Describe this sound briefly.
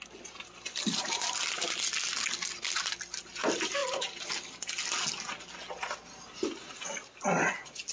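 Candy clattering and clinking against a clear candy jar as it is scooped out by hand, in many short rattles with stretches of rustling, and a voice briefly early on.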